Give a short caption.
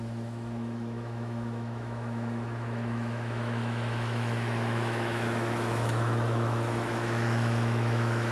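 Spear & Jackson 40V cordless rotary lawnmower running and cutting grass: a steady electric motor and blade hum over a rushing noise.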